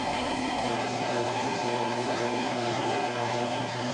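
Combined bench grinder and belt sander running with a steady electric-motor hum. It had to be spun by hand to start, which the owner thinks might be a failed starter.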